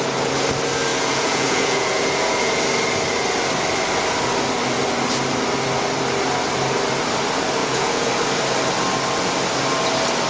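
Steady mechanical drone of running machinery, a low hum with several steady tones over an even whir, and a couple of faint ticks.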